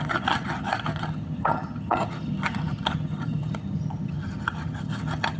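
Stone pestle (ulekan) grinding peanuts, palm sugar and chilli in a clay mortar (cobek) for peanut sambal: irregular scraping and knocking, several strokes a second, with two harder knocks about one and a half seconds in.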